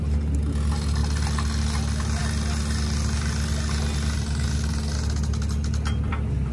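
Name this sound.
vehicle engine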